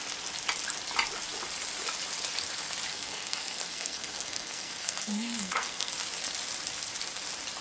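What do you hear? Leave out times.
Beef tripe and fatty large intestine (yang-daechang) sizzling on a ridged griddle pan: a steady frying hiss with scattered small crackles and pops of spattering fat.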